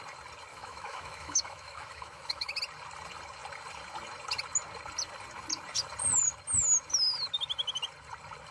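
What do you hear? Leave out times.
Kolibri ninja (Van Hasselt's sunbird) calling: scattered high, thin chirps and quick falling whistles.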